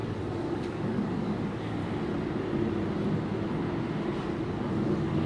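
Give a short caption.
Steady low drone of a large car ferry's engines and machinery heard from a distance as it manoeuvres slowly toward its berth.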